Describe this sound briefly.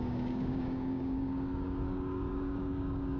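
Racing go-kart engine running at high, nearly steady revs.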